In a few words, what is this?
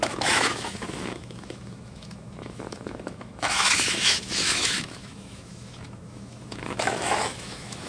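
snow shovel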